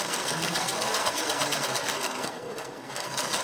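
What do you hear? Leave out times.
Electric motor driving a 3D-printed plastic model gearbox, its gears running with a fast, even clatter.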